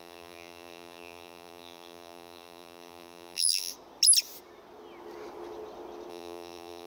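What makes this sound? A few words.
woodcock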